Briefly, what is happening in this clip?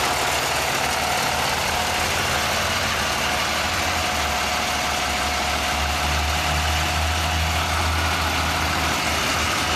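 Cummins diesel engine of a Freightliner M2 tow truck idling steadily.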